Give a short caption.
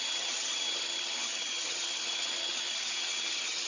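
Bosch REAXX jobsite table saw running at full speed with a high, steady whine, its blade ripping a long wooden board, the pitch sagging slightly under the load of the cut.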